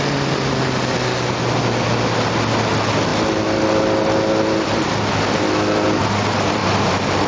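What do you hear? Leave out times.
Onboard sound of a Lotus 61 single-seater racing car's engine driven hard round a lap: the note rises under acceleration and falls on lifting off.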